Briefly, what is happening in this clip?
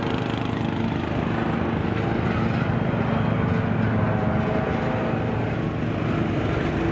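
Diesel locomotive engine running steadily, a constant engine drone with no change in pitch.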